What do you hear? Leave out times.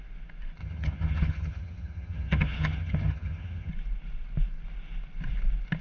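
Downhill mountain bike descent heard from a helmet camera: tyres crunching over gravel and rocks with constant rattling and knocking of the bike over bumps, wind buffeting the microphone, and a few brief high squeaks.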